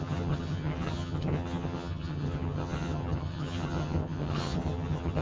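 Heavy wind rumble on an action camera's microphone as a downhill mountain bike runs fast down a dirt trail, with tyre noise from the dirt and a few short rattling knocks from the bike over bumps.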